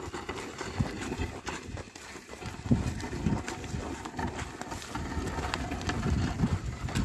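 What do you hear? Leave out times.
Hooves of a pair of plough oxen and footsteps on dry, stony soil, with irregular thuds and scraping as a wooden ox-drawn plough is dragged through the earth.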